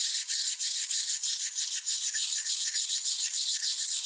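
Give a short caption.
Small brass wire brush scrubbing the rusty blade of a tobacco cutter in a dish of liquid, in rapid even back-and-forth strokes.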